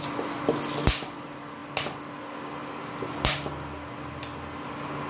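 A wooden spatula stirring whole spices in oil in a nonstick kadai: a few sharp clicks and knocks, the loudest about a second in and near three and a half seconds in, over a faint steady hiss.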